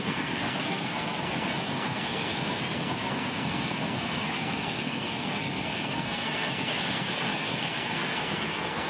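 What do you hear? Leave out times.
Express train's passenger coaches passing at speed close by: a steady, loud running noise of wheels on rail with a clickety-clack rhythm.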